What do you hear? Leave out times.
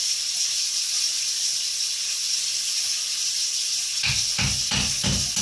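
Food sizzling steadily in a pan, a constant high hiss. Sharp knocks cut through it.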